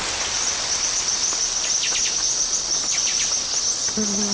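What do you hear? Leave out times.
Rainforest insects, cricket-like, trilling steadily at a high pitch.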